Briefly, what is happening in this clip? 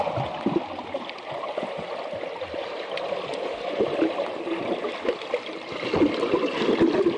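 Muffled pool water heard through a phone's microphone held under the surface: gurgling and bubbling with scattered soft knocks and swishes, the high end dulled by the water.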